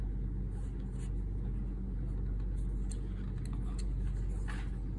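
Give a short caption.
A steady low hum throughout, with a few faint, short clicks and taps from a precision screwdriver and the small metal parts of a video transmitter being handled as a screw is driven in.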